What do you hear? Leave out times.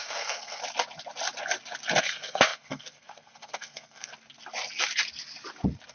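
Plastic shrink-wrap being torn and crinkled off a trading card box, an irregular crackling rustle broken by a few sharp clicks.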